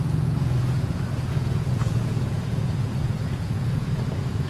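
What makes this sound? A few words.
vehicle engine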